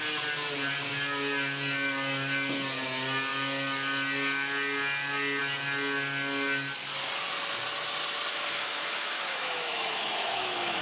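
Electric Makita angle grinder running a stringer bead (knotted wire) wheel, scouring heavy undercoating off car underbody sheet metal down to bare metal: a loud, harsh scraping hiss over a steady motor whine. Near the end the whine slides down in pitch.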